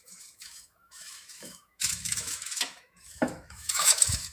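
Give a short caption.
Wooden rolling pin rolling out a nut-studded sesame-jaggery dough on a foil sheet.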